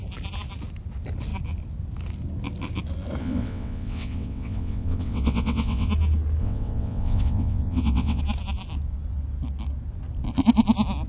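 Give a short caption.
Goats bleating beside a newborn kid.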